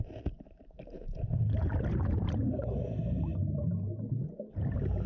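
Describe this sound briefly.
Scuba regulator heard underwater.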